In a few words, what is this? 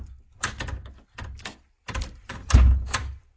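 knocks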